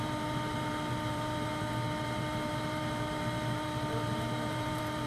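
A 6.5-horsepower, 16-gallon shop vac blowing air into a pit forge, its motor running with a steady whine over rushing air. A single sharp knock right at the end.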